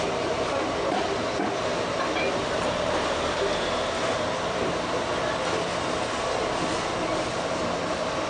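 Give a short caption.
Steady background din of an eatery.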